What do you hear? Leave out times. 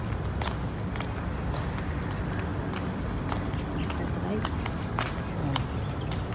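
Outdoor walking ambience: a steady low hum with irregular footsteps and faint indistinct voices.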